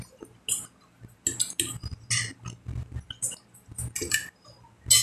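Close-up chewing of a mouthful of sausage stroganoff and cucumber salad: irregular short, wet mouth sounds and small crunches.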